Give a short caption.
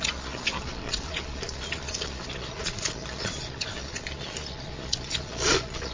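Close-up eating sounds.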